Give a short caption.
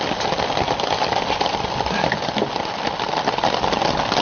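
A single sharp knock as a lid is shut.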